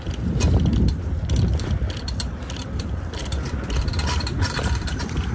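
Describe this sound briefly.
Bicycle coasting on a concrete path: the rear freewheel ticking with many quick, irregular clicks over a steady low rumble.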